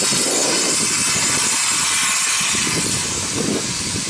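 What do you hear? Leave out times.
Andrew Barclay 0-4-0 saddle tank steam locomotive pulling a train of coaches away.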